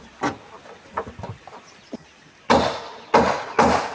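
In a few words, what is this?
hammer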